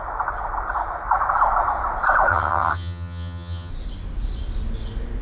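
Scratchy, crackling hiss in a narrow middle band that cuts off suddenly about two and a half seconds in, with a steady string of short high chirps, two or three a second, running underneath.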